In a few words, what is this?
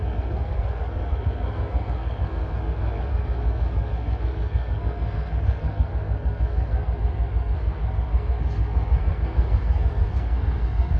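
diesel locomotive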